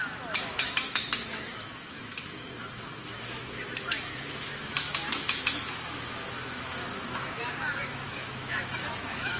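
Busy outdoor ambience of distant voices with a steady low engine hum, broken twice by runs of four or five quick, sharp metallic clanks, once just after the start and again about five seconds in.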